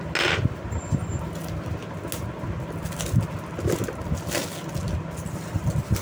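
Hands handling a smartphone's cardboard retail box and its plastic wrapping. A short rustling scrape comes about half a second in, followed by scattered light taps and rustles.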